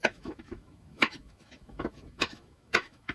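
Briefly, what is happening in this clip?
Kitchen knife chopping peeled potatoes on a cutting board.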